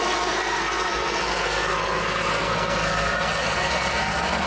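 Vehicle engines idling steadily, with a constant rough, rasping mechanical noise over them.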